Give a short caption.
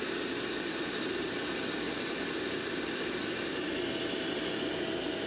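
HTP Munchkin boiler's combustion (induction) blower running steadily after a failed ignition try: the gas valve opened but no flame lit, the F09 flame sense failure.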